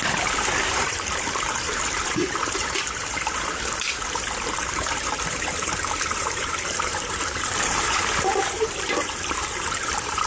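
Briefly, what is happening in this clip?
Water of a small spring-fed stream trickling steadily.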